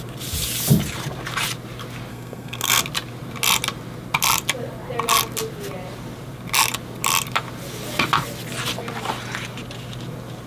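Short rasping strokes of a hand-held adhesive tape runner laying glue on the back of paper mats, mixed with paper sliding and rustling, and a sharp tap late on.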